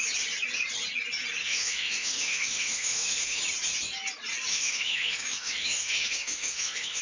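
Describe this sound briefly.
Dense, continuous high-pitched chirping of many birds.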